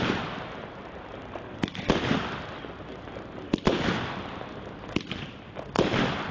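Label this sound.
firework cake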